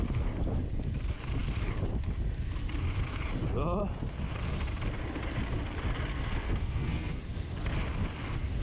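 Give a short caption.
Wind buffeting the microphone and knobby mountain-bike tyres rolling fast over a dirt trail during a descent: a loud, steady rushing noise that swells and dips a little with the terrain.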